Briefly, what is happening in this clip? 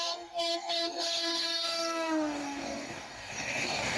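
WAP7 electric locomotive's horn sounded in a long blast with a few brief breaks as the train approaches at about 130 km/h.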